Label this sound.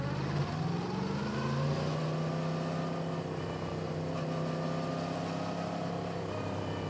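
motorcycle engine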